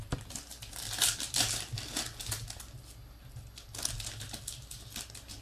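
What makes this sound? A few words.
card pack wrapper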